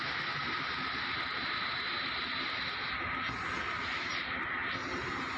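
Loud, steady machinery noise from container cranes at work loading cargo, a rushing drone with a steady high-pitched whine running through it.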